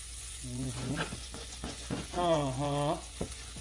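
Chopped onion and garlic sizzling in butter and oil in a frying pan, with a spatula scraping and tapping the pan now and then. Twice a man's voice hums or vocalizes without words, loudest near the middle.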